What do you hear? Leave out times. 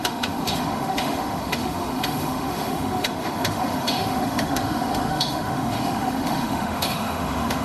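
Metal spatulas clinking and scraping against a large flat iron griddle in irregular strokes as chopped boiled eggs are stirred into masala, over a steady background hum.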